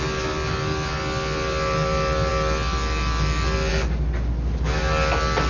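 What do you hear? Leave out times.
Electric dog grooming clipper running with a steady motor hum as it clips the coat.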